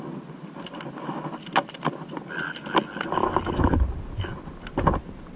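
Handling a fish in a landing net on a plastic kayak: scattered sharp clicks and taps, with a few dull knocks about three to five seconds in.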